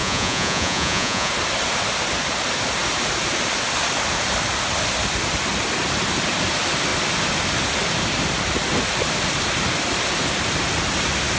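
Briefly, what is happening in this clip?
River rapids rushing in heavy white water, a steady roar of water.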